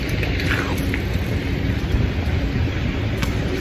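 Outdoor background: a steady low rumble, with a faint distant voice a little under a second in.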